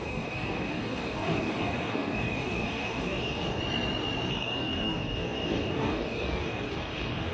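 New York City Subway R160A-1 train departing the platform and accelerating into the tunnel: a steady rumble of wheels on rail, with a thin high-pitched wheel squeal that shifts pitch a couple of times.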